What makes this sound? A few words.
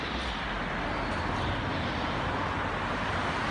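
traffic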